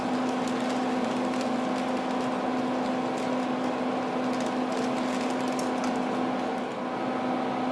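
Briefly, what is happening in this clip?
Wheat kernels trickling from a plastic bag into a plastic weighing dish on a lab balance, a continuous grainy rattle with a few sharper ticks later on. Under it runs a steady hum of lab equipment.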